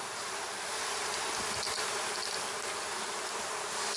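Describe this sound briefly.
Honeybees from a wild comb buzzing steadily as the comb's branch is handled and cut.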